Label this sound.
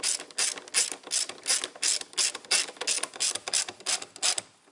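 ratchet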